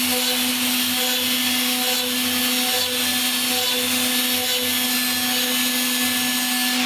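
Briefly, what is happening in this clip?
A CNC-1212 router spindle runs at a steady pitch while a small end mill cuts an aluminium gear.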